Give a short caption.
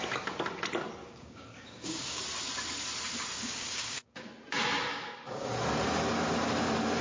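Restroom water.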